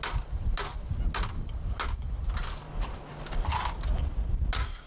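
A run of sharp clacks, about two a second, over wind buffeting the microphone.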